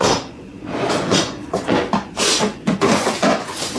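Rummaging through stored supplies: a run of light knocks and clacks among softer rustling as items are pushed about and handled.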